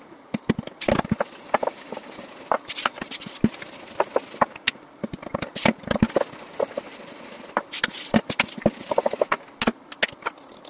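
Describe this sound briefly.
Rolling pin rolling and knocking against a wooden table as baklava dough rounds are rolled out and stacked, with many irregular clicks and taps and a soft rustle of dough between them.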